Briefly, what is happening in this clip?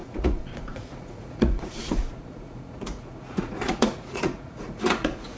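Cardboard toy box being handled on a wooden table: a series of knocks and clicks, scissors cutting its tape seal, and the lid flap pulled open.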